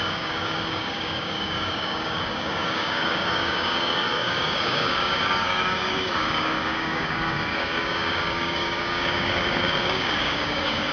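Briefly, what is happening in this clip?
Yamaha MT-15's 155cc single-cylinder engine running under way, with wind noise on the microphone.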